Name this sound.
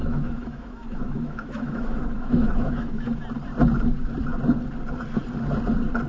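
canoe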